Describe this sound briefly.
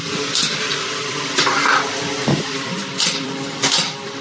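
Pneumatic nail gun firing into pallet wood.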